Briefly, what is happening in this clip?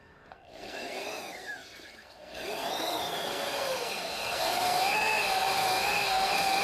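Power drill spinning a ball hone inside the oiled cylinder bore of a Yamaha G29 golf cart engine.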